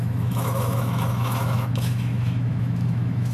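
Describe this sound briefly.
A wooden spoon clicking and scraping against a small glass bowl while a sauce is mixed.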